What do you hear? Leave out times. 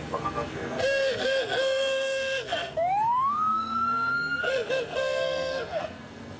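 A loud siren sounding from a vehicle in a parade of Honda Gold Wing touring motorcycles.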